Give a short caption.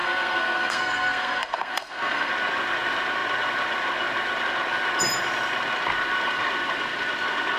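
Metal lathe running steadily with its chuck spinning while a small steel part is machined: an even machine whine with several steady tones.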